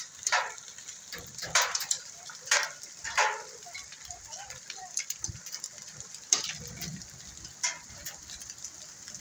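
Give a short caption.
Heavy rain and hail falling: a steady hiss of rain with irregular sharp knocks of hailstones striking hard surfaces, several loud.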